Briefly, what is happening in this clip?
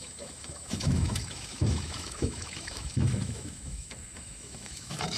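Scattered knocks and thumps against the hull of a flat-bottomed metal jon boat as gear and bodies shift in it.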